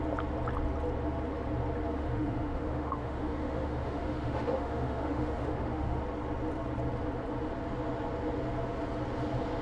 Latvia, Jurmala, in a pipe found in sea
some pipe in sea and I could not resist a desire to put microphones inside
Jūrmala, Latvia, 15 August 2012